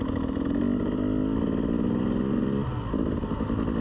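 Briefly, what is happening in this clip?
Dirt bike engine running under throttle on a trail ride.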